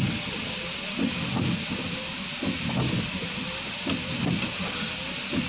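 Car driving over a badly broken road: the body and suspension thud irregularly, about every half second, over a steady rumble of engine and tyre noise.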